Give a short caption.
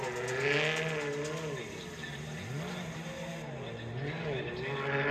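A car drifting: its engine revs rise and fall over and over while its tyres squeal.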